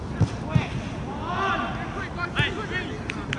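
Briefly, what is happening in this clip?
Footballers shouting and calling to each other across an outdoor pitch, many short calls from different voices over a steady low rumble on the microphone.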